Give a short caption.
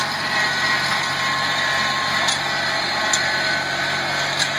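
Compact tractor engine running steadily at working speed while the tractor grades loose soil with its front-loader bucket.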